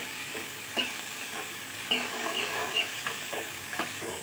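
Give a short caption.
A metal ladle scraping and clinking against a metal kadai as chopped onions, green chillies and curry leaves are stirred and sautéed in sizzling oil.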